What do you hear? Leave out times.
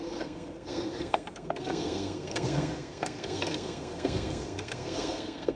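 Scattered metal clicks and clinks of a spanner tightening a cable onto a battery terminal.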